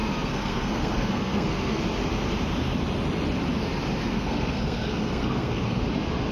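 Steady rumble and rush of a train in motion, an even noise with no separate wheel clacks.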